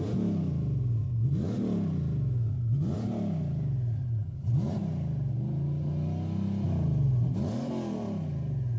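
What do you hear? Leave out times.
Ford Mustang Cobra's V8 being revved in quick repeated blips, each rising and falling.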